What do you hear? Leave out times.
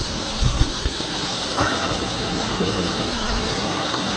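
Shallow seawater lapping and sloshing around a wading angler, with wind on the microphone and a few light knocks.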